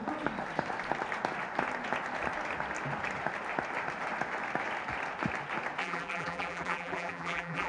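Audience applauding: many hands clapping in a steady patter that thins out near the end.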